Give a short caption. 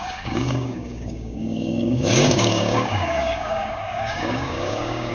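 Car drifting: its engine revs up and down again and again.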